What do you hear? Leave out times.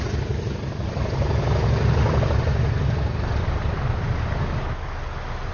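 British diesel locomotives running under heavy power, the engine sound swelling and fading as they pass.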